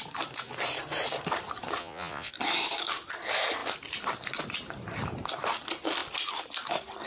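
Close-miked chewing and lip-smacking while eating pork and rice, with many sharp wet mouth clicks and smacks.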